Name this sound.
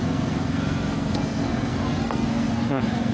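engine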